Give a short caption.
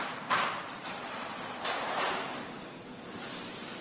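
Multi-head pneumatic spot welding machine for shelf clips cycling.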